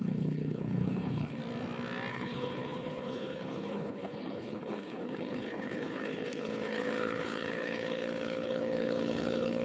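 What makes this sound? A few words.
engine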